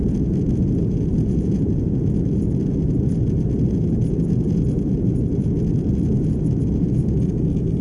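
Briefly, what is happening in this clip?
Steady deep rumble of an airliner's engines and airflow heard inside the passenger cabin.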